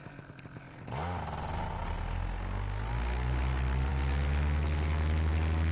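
Paramotor engine idling, then throttled up sharply about half a second in, its pitch rising and settling into a steady high-power drone for the take-off run.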